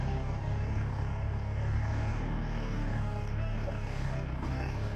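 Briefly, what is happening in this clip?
Sany SY35 mini excavator's diesel engine running steadily under load, a deep hum, with a whine from the hydraulics that wavers up and down as the arm and bucket dig.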